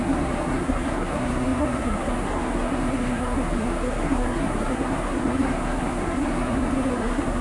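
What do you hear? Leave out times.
Steady drone of a ship underway: a low engine hum under a constant rush of wind and machinery noise.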